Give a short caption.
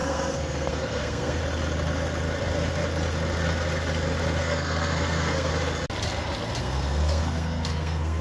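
An engine running steadily.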